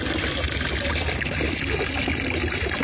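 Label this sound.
spring water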